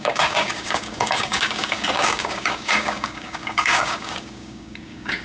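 Plastic blister of a Hot Wheels package being peeled and pried off its cardboard backing card by hand: irregular crinkling and crackling of plastic and card, dying away about four seconds in.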